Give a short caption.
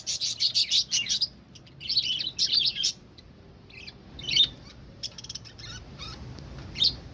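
A flock of caged budgerigars chirping and chattering in short, high-pitched calls.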